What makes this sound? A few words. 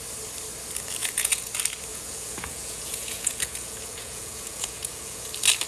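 water tap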